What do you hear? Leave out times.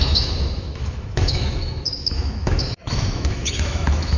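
Basketballs bouncing on a hardwood court in a large, echoing arena, many quick thuds overlapping, with players' voices calling out over them.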